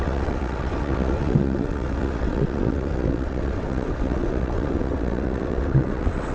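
Benelli TNT25 motorcycle's single-cylinder engine running steadily on the move, heard as a steady low rumble, with a brief hiss near the end.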